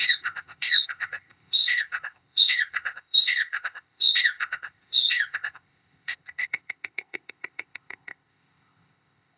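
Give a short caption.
Grey francolin (teetar) calling loudly.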